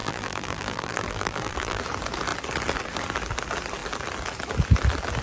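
Steady rain, a dense run of small drop ticks, with a few low thumps about four and a half seconds in.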